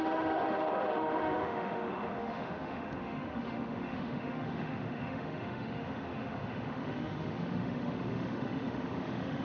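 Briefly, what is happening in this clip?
Chime air horn of a Union Pacific C44-9W (Dash 9) diesel locomotive, several tones sounding together.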